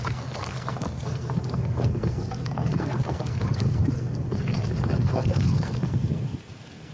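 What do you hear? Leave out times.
A push pole working a fishing kayak through shallow marsh water: splashes, drips and small knocks over a low rumble.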